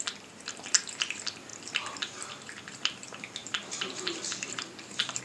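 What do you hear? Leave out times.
Russian Blue cat lapping water from a cup: a quick, irregular run of small wet clicks and drips from its tongue.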